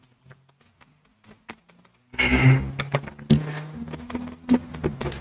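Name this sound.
painting on canvas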